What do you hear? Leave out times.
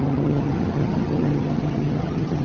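Cabin sound of a Gillig hybrid transit bus under way: the Cummins ISB6.7 diesel and Allison hybrid drive running with road noise, a steady low rumble.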